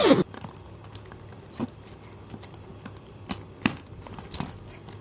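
A zipper on a packed golf travel case being pulled, stopping about half a second in, followed by a few faint, scattered clicks and taps.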